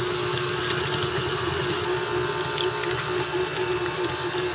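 Electric stand mixer running steadily, its flat beater turning through thick creamed butter and brown sugar as an egg is beaten in: an even motor hum with one held tone.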